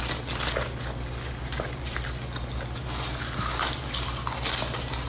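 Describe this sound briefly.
Close-miked chewing of chicken and raw lettuce and basil leaves, with short crunches and clicks scattered throughout, over a steady low hum.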